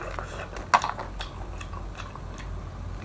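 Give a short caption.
Biting and chewing shell-on seafood, with scattered small cracks and crunches as shell pieces are pulled apart.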